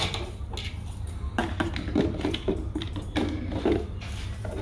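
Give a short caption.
Handling noise: sharp plastic clicks and knocks as a drone battery and a charger with its cable are picked up and moved about on a cardboard box.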